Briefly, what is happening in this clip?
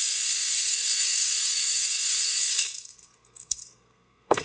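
Cordless drill spinning a cylinder hone inside a steel AeroVee engine cylinder, honing light surface rust off the wall to leave a crosshatch.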